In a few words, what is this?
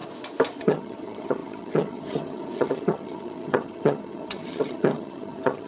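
mixing bowl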